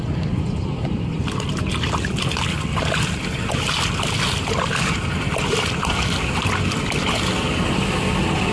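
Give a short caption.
Water sloshing and splashing as a stick pokes and knocks at debris in a clogged concrete culvert, with many sharp clicks and knocks.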